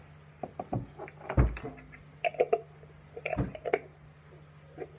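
A metal teaspoon clinking and tapping against a wooden mortar and spice jars, with a few duller knocks of things set down on the counter, as ground spice is spooned into the mortar. The sounds come as a string of separate clicks and clinks, two of them deeper thuds.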